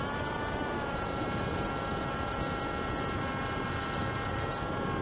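FPV model aircraft's motor and propeller whining steadily from on board, dipping slightly in pitch about a second in and again near the end, over a constant rush of wind noise.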